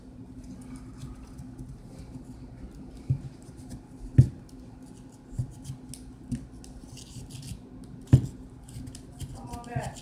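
Scattered light knocks and clicks of small household objects being handled, with two sharper thumps, one about halfway through and one near the end, over a steady low hum.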